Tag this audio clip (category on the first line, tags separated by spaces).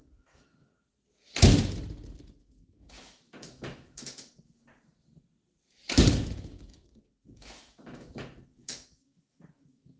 Sound effects > Objects / House appliances
Phone-recording shower close open door foley